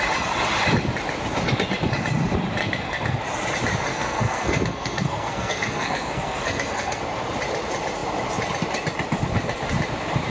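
Express train passenger coaches running past at speed: a steady loud rolling noise from wheels on rail, with a quick irregular run of clicks and knocks as the wheels pass over rail joints.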